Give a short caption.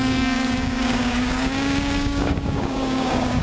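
Multirotor drone's electric motors and propellers humming steadily as it hovers and turns, the pitch rising and falling slightly a few times, with wind buffeting the onboard microphone.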